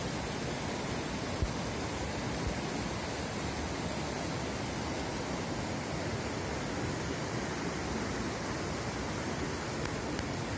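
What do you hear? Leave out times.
A mountain river rushing over rocks and through small rapids: a steady, even noise of running water.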